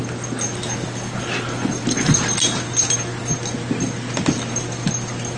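Dog playing with a plush toy cat, shaking and mouthing it: light jingling and clicking throughout, loudest about two seconds in.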